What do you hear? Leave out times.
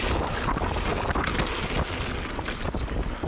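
Wind buffeting a GoPro action camera's microphone on a mountain bike descent, over the rolling and rattling of the bike on a dirt trail.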